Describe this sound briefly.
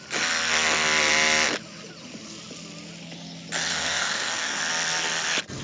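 Milwaukee FUEL brushless one-handed reciprocating saw cutting through a buried plastic pipe.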